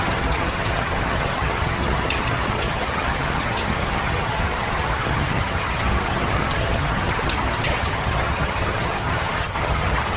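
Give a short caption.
Steady light rain: an even hiss of drizzle with scattered single drops ticking louder here and there.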